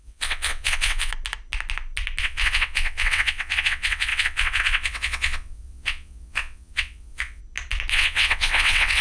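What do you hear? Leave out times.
Fast typing on a Leobog Hi8 mechanical keyboard with HMX x Sillyworks Hyacinth V2 linear switches, a polycarbonate plate, full foam and XDA-profile PBT keycaps: a dense, poppy clatter of keystrokes.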